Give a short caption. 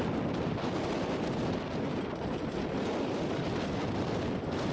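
Heavy tracked excavator running under load while its hydraulic demolition pulverizer crushes concrete railway sleepers: a steady, dense machinery noise mixed with the crunch and grinding of breaking concrete.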